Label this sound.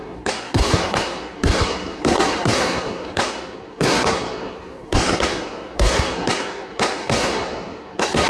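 firework cake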